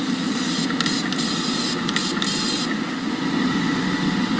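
Powder-coating spray gun hissing as it blows a cloud of powder into a spray booth, over the steady running of the booth's duct extraction fan drawing the powder in.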